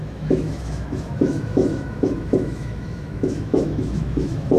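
Marker pen writing on a whiteboard: a quick run of short separate strokes, about two a second, as a word is written out.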